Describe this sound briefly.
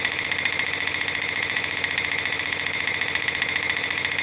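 Film projector running: a steady, rapid, even mechanical clatter of film being pulled through the gate, unchanging throughout.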